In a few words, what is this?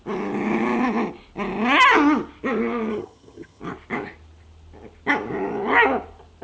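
dog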